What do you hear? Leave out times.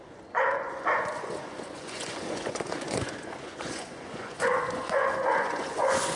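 A hunting dog bay-barking at a wild boar it is holding at bay.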